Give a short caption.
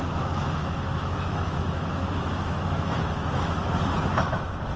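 Tracked demolition excavator's diesel engine running steadily under load while its arm breaks up a concrete bridge deck.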